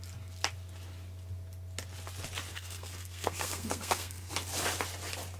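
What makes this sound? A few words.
paper rustling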